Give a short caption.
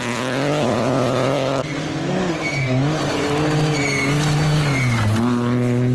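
Rally cars at full throttle on a gravel stage, one after another: each engine revs up and drops back at every gear change, over a wash of loose gravel under the tyres. The sound changes abruptly several times as one car gives way to the next.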